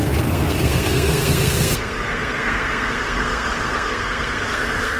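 Steady rushing air, the airflow of an air purifier's fan. Its bright hiss drops away about two seconds in and it continues as a duller rush.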